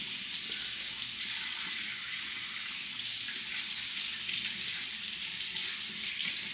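Water running steadily from a tap, a continuous hiss.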